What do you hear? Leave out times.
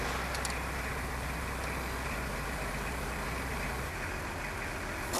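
A steady low background rumble.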